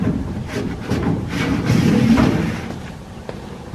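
Homemade cover being slid onto a maple syrup evaporator pan, its hooked edges scraping and knocking along the pan's lip in uneven pushes that ease off near the end.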